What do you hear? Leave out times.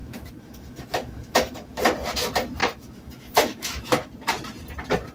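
Kitchen knife cutting a bell pepper on a plate.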